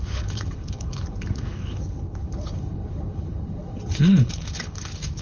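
A person chewing a mouthful of hot rice, with faint wet mouth clicks over a steady low background hum, and one short hummed "mm" about three and a half seconds in.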